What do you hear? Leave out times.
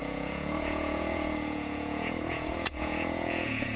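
Dirt bike engine on the move, its pitch rising and falling as the throttle is opened and closed. A few sharp clacks cut through.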